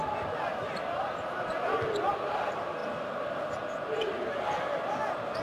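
Basketball arena crowd noise during live play: a steady mass of spectator voices, with a basketball dribbling on the hardwood court and scattered short ticks from the game.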